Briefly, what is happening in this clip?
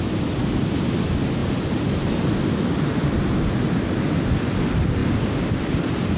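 Pacific Ocean surf breaking and washing up a sandy beach: a steady rushing wash of waves.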